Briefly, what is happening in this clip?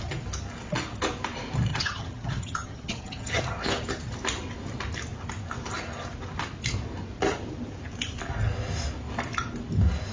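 Close-up eating sounds: chopsticks clicking and scraping on a plate and a metal bowl while picking at braised fish, with chewing and lip smacks between them, in irregular clicks.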